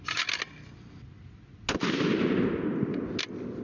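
A single shot from a custom 7mm PRC bolt-action rifle with a three-port muzzle brake, about two seconds in, sharp and loud, followed by a rumbling tail lasting about a second and a half with a second sharp crack in it. A few light clicks come before the shot and again at the very end.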